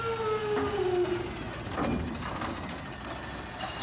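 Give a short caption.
Garbage truck's Curotto-Can arm cycling a recycling can over the cab.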